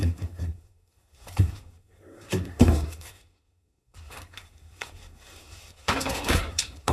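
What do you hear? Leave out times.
Irregular heavy thunks and knocks of a Briggs & Stratton engine being lifted and set down into its frame.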